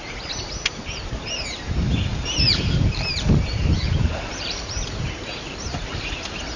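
Wild birds chirping, a scatter of short rising and falling calls, over a faint low rumble.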